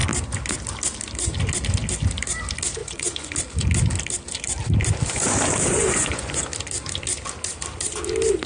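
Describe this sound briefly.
Amazon parrots giving a few short, low calls.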